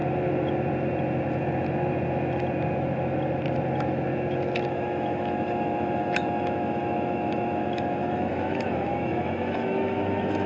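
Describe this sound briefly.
Tractor running steadily under load while pulling a soybean planter, heard from inside the cab: an even engine hum made of several steady tones.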